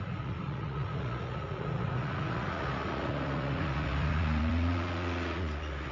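A motor vehicle engine running, a low rumble that swells about halfway through and eases off near the end.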